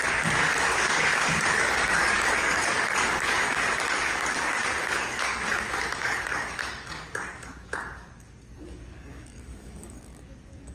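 An audience applauding, the clapping dying away about eight seconds in.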